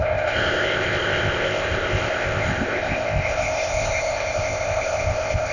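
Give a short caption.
Huina 1593 remote-control excavator's electric motors whining as its upper body swings round and the boom and arm move.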